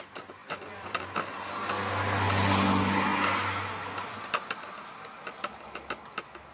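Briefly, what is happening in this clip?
Small clicks and taps of a screwdriver working the screw terminals of an amplifier board, with speaker wire being handled.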